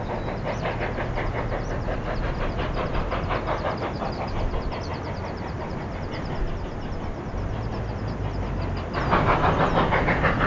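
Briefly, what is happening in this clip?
Furka line HG 3/4 steam tank locomotive running with its train on an adhesion section, with a rapid, even rhythmic beat and wheel noise on the rails.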